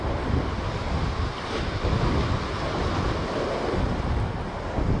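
Ocean surf breaking and washing against black lava rocks, with wind buffeting the microphone.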